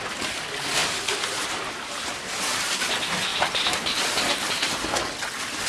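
Feet splashing through a shallow stream on a cave floor, with the water rushing steadily underneath: a dense hiss broken by many irregular splashes.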